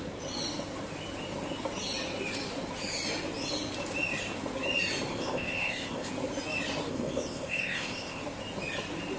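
Steady rush of flowing water with small birds chirping in short, high, repeated calls over it.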